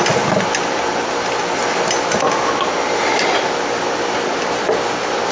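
A few light clicks and taps of a soldering iron, small metal clips and wire being handled at a workbench, the sharpest one between four and five seconds in, over a steady background hum.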